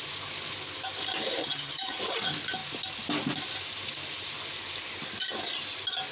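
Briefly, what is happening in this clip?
A steel ladle stirs and scrapes through simmering gravy in an aluminium pressure cooker, clinking against the pot many times, over a steady low hiss of the cooking.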